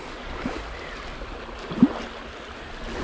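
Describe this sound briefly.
Wind on the microphone over water sloshing in the shallows.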